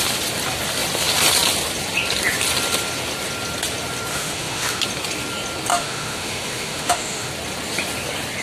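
Leaves and branches rustling as small red fruits are picked by hand from a tree, with four sharp snaps about a second apart in the second half, over a quiet outdoor background with a faint steady high tone.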